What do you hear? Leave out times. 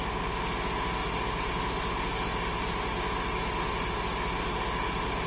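Detroit DD15 14.8-litre inline-six diesel engine running steadily at an even speed on a test stand, with no revving.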